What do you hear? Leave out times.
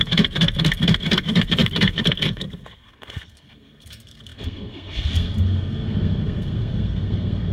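Pickup truck engine cold-started.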